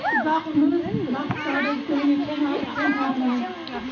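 Several voices talking over one another, among them children's high-pitched voices.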